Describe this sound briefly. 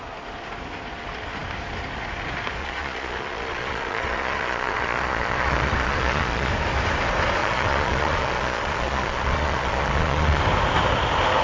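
Longboard wheels rolling fast on asphalt mixed with wind rushing over the microphone.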